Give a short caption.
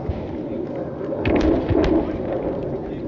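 Weapons detonating on a bombing range in rapid strings of sharp blasts with a deep rumble.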